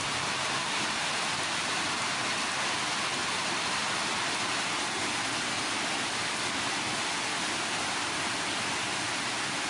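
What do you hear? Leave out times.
Steady rain falling on leaves.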